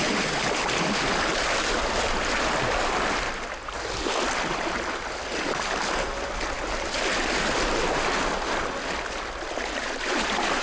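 Sea waves washing in and drawing back, a rushing surf that swells and fades every few seconds.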